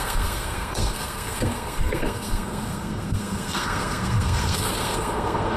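About eight short, sharp clicks and knocks over the first three and a half seconds as a van's fuel filler cap is closed up after refuelling, then only a steady low background.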